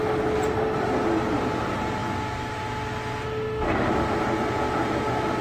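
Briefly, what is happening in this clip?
Vanguard CW61 40-by-80-inch engine lathe running with a steady machine hum and a held whine.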